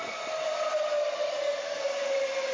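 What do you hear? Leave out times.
Queensland Rail electric multiple unit running in along the platform, with the noise of its wheels on the rails. Over it is a whine whose pitch falls steadily as the train slows.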